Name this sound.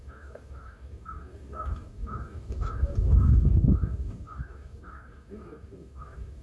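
bird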